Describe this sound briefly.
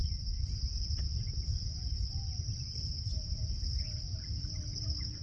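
Steady high-pitched insect chorus, continuous and unchanging, over a low rumble, with faint scattered bird chirps and calls now and then.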